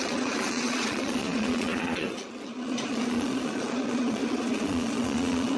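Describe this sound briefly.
Doosan crawler excavator's diesel engine and hydraulics running steadily under a constant low hum while it works a hydraulic scrap magnet.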